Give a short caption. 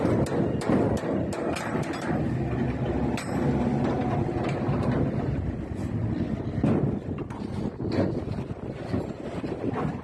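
A large vehicle's engine running steadily, overlaid with repeated metallic clanks and knocks from a steel shipping container's door locking bars and handles being worked by hand.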